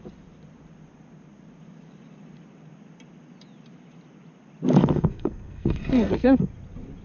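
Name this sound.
human voice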